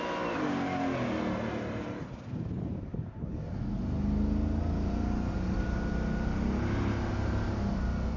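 Twin-turbocharged LS V8 of a 1970 Chevelle SS accelerating past, its pitch rising and then falling as it goes by. After a cut about three and a half seconds in, the engine runs on steadily, deep and low.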